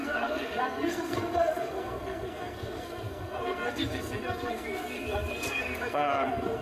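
Indistinct voices echoing in a large arena hall, corner teams and officials talking during the break between rounds, with one short louder call just before the end.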